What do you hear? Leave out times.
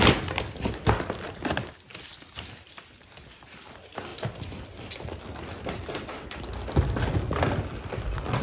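Puppies playing in crumpled brown packing paper: the paper crinkles and rustles in irregular spurts, with thumps and paw steps on a hard floor.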